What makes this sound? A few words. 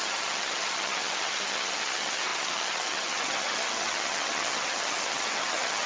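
rushing water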